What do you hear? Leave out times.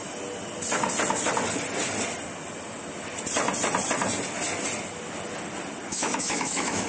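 Automatic corrugated cardboard partition assembling machine running.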